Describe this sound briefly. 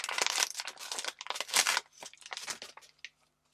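A blind-box figure's foil wrapper crinkling and tearing as it is ripped open by hand.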